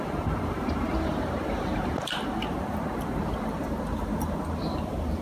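Low steady background rumble with one sharp click a little over one and a half seconds in, a second one right after it, and a few faint ticks later.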